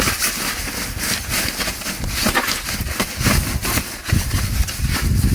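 Rustling, crinkling and light knocks of bedding and gear being handled inside a car: a busy run of irregular sharp clicks and crackles, with duller thumps from about halfway through.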